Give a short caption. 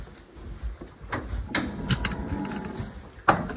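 Walking through rooms with a handheld camera.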